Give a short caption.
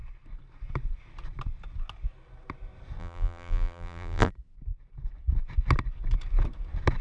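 Footsteps and stick clatter of a player running on plastic dek hockey tiles: a dense, uneven run of sharp clicks and knocks.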